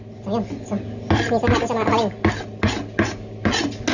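Knife cutting and scraping a whole fish on a wooden cutting board, with irregular sharp knocks of the blade on the board that come about every half second in the second half.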